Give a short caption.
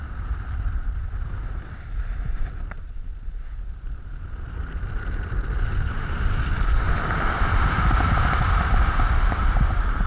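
Wind rushing over a helmet-mounted camera's microphone as a paraglider spins through a SAT, the acro manoeuvre in which pilot and wing rotate around each other.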